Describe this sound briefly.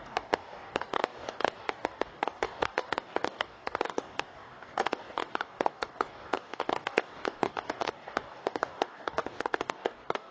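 Starmine fireworks barrage by Isogai Fireworks: a rapid, unbroken string of bangs and crackles as shells are fired and burst in quick succession.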